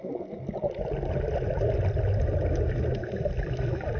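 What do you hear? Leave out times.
Muffled underwater rumble and gurgle of water and scuba exhaust bubbles, picked up through a camera's underwater housing.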